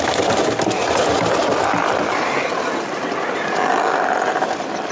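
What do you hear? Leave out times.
Seabird colony of Atlantic puffins and razorbills calling, low rough calls rising and falling over a noisy background.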